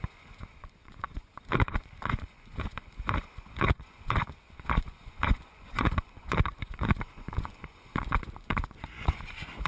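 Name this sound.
footsteps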